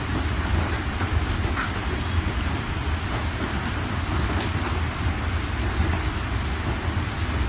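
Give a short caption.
Steady hiss of falling rain with a low rumble beneath it and scattered faint ticks.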